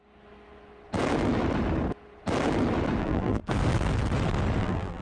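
Explosive demolition charges going off to bring down a concrete cooling tower: a sudden loud blast about a second in, then more blasting and rumbling, twice broken by brief drops, easing a little near the end.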